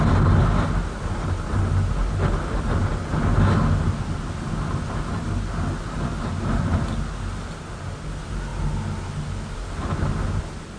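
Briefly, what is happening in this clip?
Wind buffeting the microphone.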